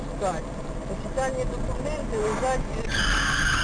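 Car dashcam audio: road and engine rumble under a voice, then about three seconds in a loud, steady high-pitched tone sets in for the last second.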